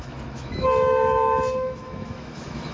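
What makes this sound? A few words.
train horn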